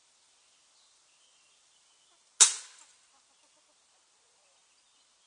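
Kania spring-powered kill trap snapping shut: one sharp, loud crack about two and a half seconds in that rings out briefly. A faint click follows near the end.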